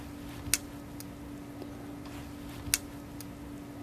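Two faint, sharp clicks about two seconds apart as metal pins are pushed into a cockroach leg on the cork pad of a small circuit board, over a faint steady hum.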